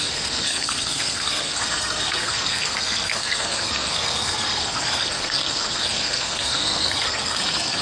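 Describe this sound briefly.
Steady sound of running, trickling water like a small stream, an even crackling hiss that holds without a break; no coot calls stand out.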